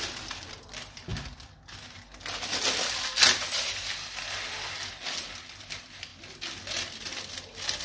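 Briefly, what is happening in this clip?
Plastic bag of rice crinkling.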